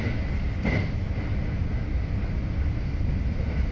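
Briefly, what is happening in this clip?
Electric train running at about 105 km/h, heard from inside the passenger cabin: a steady rumble and rush of wheels and air.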